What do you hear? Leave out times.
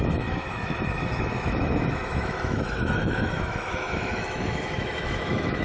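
Tamiya Scania R470 radio-controlled model truck with a loaded low-loader trailer rolling over coarse asphalt.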